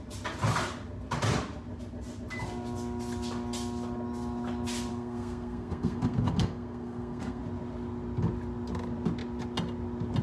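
Knocks and clatter of kitchen handling, the loudest about a second in. About two seconds in there is a short beep, and a steady appliance hum starts and runs on under more scattered knocks.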